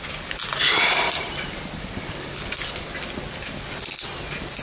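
Hard-boiled eggshell cracking and crackling as it is peeled off by hand, in scattered small clicks, with a sharper click about four seconds in. A brief higher-pitched sound comes about a second in.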